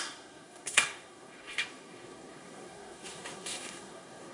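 A spoon scraping seeds and stringy pulp out of raw acorn squash slices, with a few sharp clicks and knocks about a second apart and a short run of soft scraping near the end.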